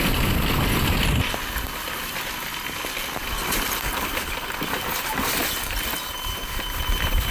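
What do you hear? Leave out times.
Motorcycle riding over a rough dirt track, with wind buffeting the microphone over the engine.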